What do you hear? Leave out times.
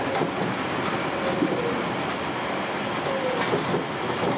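Sanyo Electric Railway 5000 series electric train running at speed, heard from inside the front car: a steady rumble of wheels on the track with clickety-clack over rail joints.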